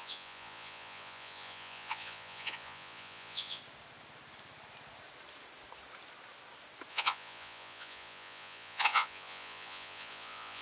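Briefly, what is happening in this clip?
Forest ambience of insects.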